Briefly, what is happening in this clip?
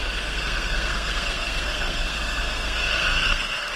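Racing kart's small single-cylinder engine (270 cc class) running hard, heard onboard from the kart itself, with a steady low rumble of wind and vibration on the microphone.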